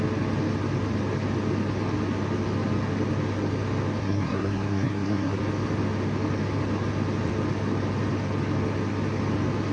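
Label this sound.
machine hum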